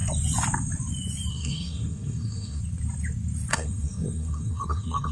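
Swamp ambience: a few short bird chirps over a steady high insect drone and a low background rumble, with one sharp click a little under four seconds in.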